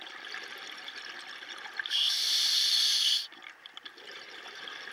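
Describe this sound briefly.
Scuba diver breathing through an open-circuit regulator, heard underwater.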